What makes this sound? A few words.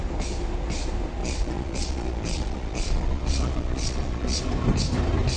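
grease gun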